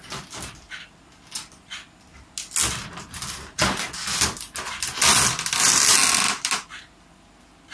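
A cat pawing and clawing at the bottom of a folding accordion door, the door's panels rattling and scraping in short irregular bursts, with the longest and loudest stretch about five to seven seconds in.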